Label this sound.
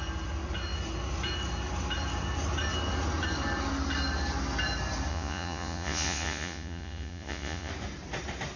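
freight train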